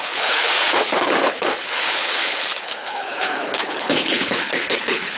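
Fireworks display: shells bursting with sharp bangs, then a dense crackling hiss for about a second and a half, and a quick run of pops near the end.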